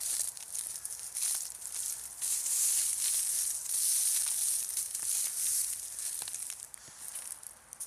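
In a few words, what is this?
dry grass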